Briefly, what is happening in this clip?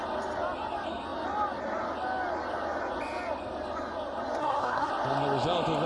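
Stadium crowd noise: many spectators calling out and shouting at once in a steady mass of voices during play near the try line.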